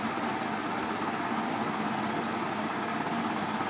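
Steady room noise: an even hiss with a faint low hum and no distinct events.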